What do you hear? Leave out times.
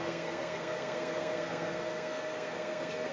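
A steady mechanical hum holding several constant tones over an even background hiss.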